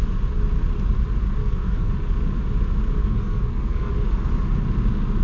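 Steady low rumble inside a car's cabin: the car is standing still with its engine idling.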